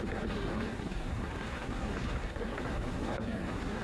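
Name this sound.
trail riding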